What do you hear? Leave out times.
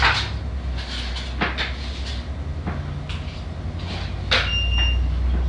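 Scattered short clicks and light knocks of a person eating at a table, hand to mouth and plate, over a steady low hum.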